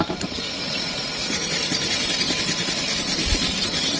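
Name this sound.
chipping hammer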